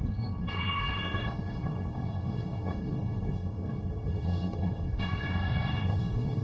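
Hino LKG-KV234N3 city bus engine running with a steady low rumble, heard inside the bus. Two long beeps sound over it, about half a second in and again about four and a half seconds in.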